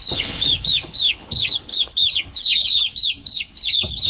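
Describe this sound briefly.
Several baby chicks peeping continuously.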